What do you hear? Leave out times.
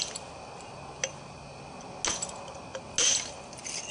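Flintknapping percussion: a billet striking the edge of a Florida coral preform to knock off thinning flakes, four sharp glassy clinks with lighter ticks between, the last one ringing briefly.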